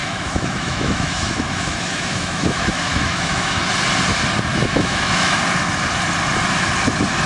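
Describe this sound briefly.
Fendt 942 Vario tractor's six-cylinder diesel engine running steadily under load while it tows a Massey Ferguson 2290 large square baler, with the baler's mechanism working.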